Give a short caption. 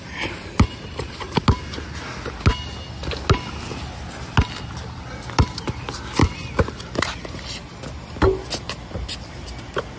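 Basketball bouncing on a concrete court.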